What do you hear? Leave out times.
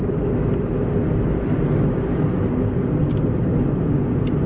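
Car engine and tyre rumble heard from inside the cabin while driving, steady throughout.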